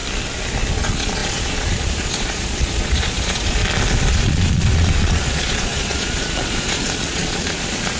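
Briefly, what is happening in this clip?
Wind outdoors: a steady hiss.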